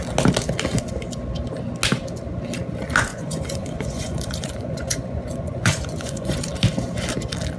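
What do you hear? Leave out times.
Clear plastic shrink wrap being torn and crumpled off a cardboard box: a long, irregular run of crackles and sharp snaps.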